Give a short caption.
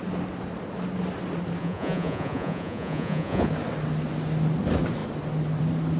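Powerboat engines running loud as a boat passes close.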